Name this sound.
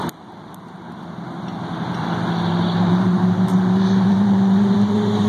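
engine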